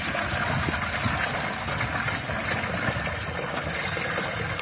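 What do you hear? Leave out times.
Murky liquid filtrate poured in a steady stream from a stainless-steel bucket into a 14-litre plastic watering can.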